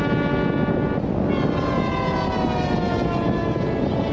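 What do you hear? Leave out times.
Airplane engines running loud: a steady rushing noise with a high whine that holds level.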